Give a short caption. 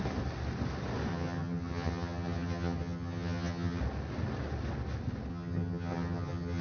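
Heavy rain pelting a moving car, a steady hiss over the constant low rumble of the car and the road.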